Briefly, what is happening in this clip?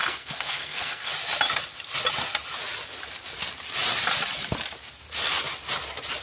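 Plastic bags and plastic packaging crinkling and rustling as rubbish is rummaged through by hand.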